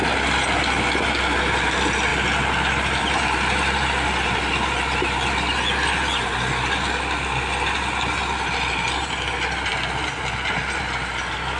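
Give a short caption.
Tractor engine running under load while its rotavator chops papaya plants and fruit into the soil.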